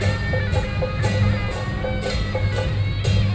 Zhongzheng Rd., Luzhou District - Traditional temple Festival
Traditional temple Festival, Traffic Noise, Binaural recordings, Sony PCM D50 + Soundman OKM II